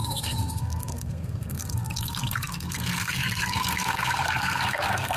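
Water splashing in a clay bowl as a hand swishes it, then water poured into the bowl from about one and a half seconds in, a steady splashing trickle that grows slightly louder.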